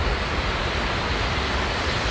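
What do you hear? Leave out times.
Wind buffeting the microphone: a steady low rumble under an even outdoor hiss.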